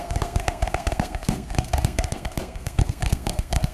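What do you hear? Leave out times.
Fingertips and nails tapping rapidly on a cardboard Xiaomi product box, a dense run of quick light taps with a few brief pauses.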